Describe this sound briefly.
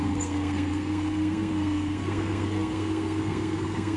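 JCB JS200 crawler excavator's diesel engine running steadily under hydraulic working load.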